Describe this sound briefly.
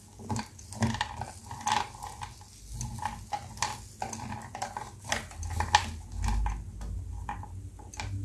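Wooden skewer poking and scraping through melted candy-coated chocolates on a waffle iron's nonstick plate: irregular small clicks, crackles and sticky squishes.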